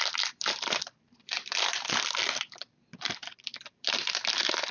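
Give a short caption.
Hands tearing open the wrapping of a 2011 Gold Standard football card box and handling the cards inside. The sound is a string of short, irregular tearing, crinkling and rustling noises.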